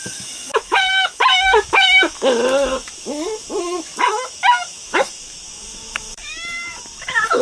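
A puppy whining and yelping in a run of about a dozen short, high calls, starting about half a second in.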